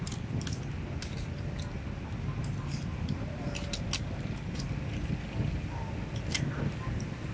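Small Rubik's cube being twisted by hand: irregular sharp plastic clicks as its layers turn, a little louder around the middle and near the end.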